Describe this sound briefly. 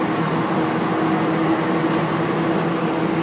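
Cabin noise of a JR 185 series electric train: a steady hum with one held tone over a hiss.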